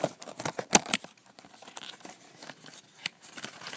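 A mailing package torn open by hand: a quick run of tearing and crinkling packaging, loudest about a second in, then scattered crackles as the torn opening is pulled wider.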